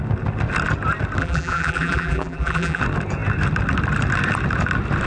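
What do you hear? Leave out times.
A motor vehicle's engine runs steadily under a hiss of rain and splashing floodwater.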